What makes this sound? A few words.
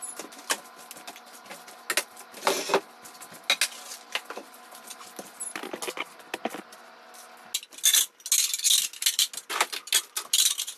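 broom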